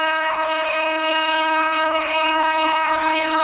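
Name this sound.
train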